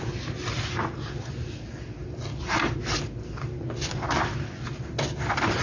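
Heavy paper pages of a large hand-bound journal being turned by hand: soft rustles and brushes of paper, a string of short ones in the second half.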